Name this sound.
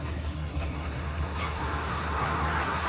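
elevator pump motor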